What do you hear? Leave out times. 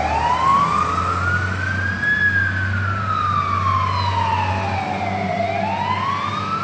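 Fire engine pulling away with a broad engine and road noise that fades.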